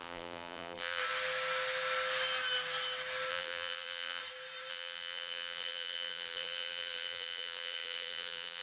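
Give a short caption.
A hand file rasps in quick strokes across the steel ball peen of a hammer head held in a bench vise.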